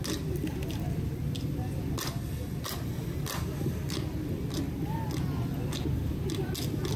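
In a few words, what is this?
hand claps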